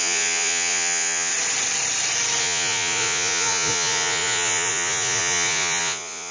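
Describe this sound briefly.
A Bosch cordless dust extractor runs steadily throughout.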